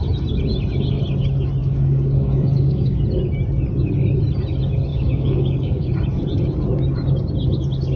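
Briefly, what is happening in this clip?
Outdoor ambience: small birds chirping over a steady low hum, with a constant low rumble of background noise.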